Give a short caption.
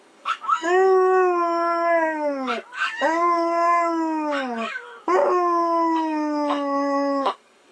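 Siberian husky howling.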